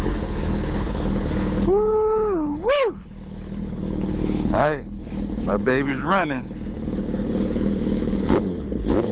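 An engine running steadily throughout, with loud shouts of long, sliding and wavering pitch over it, once between one and a half and three seconds in and again between four and a half and six and a half seconds in.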